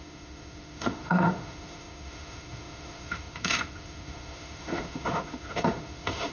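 A few light knocks, taps and a brief scrape as small wooden workpieces and hand tools are handled and set down on a wooden workbench, the loudest knock about a second in.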